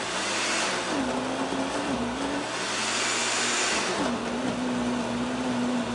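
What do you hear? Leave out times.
Countertop blender running at high speed, puréeing onion, tomatoes, garlic, leek and peppers. Its loud motor tone wavers and dips a couple of times.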